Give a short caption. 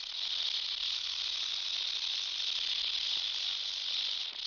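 Rattlesnake shaking its tail rattle in a continuous high buzz, the snake's warning rattle.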